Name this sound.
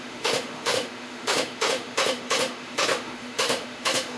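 knocking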